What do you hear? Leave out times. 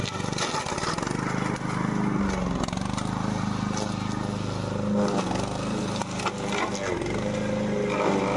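Engine of a four-wheel-drive remote-control robot lawn mower running steadily as it drives and mows through rough grass and brush. The engine note dips briefly a few times, and scattered knocks and rattles come through.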